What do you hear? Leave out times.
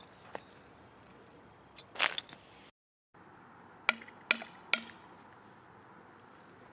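Tungsten tip of a metal survival baton striking brick and stone.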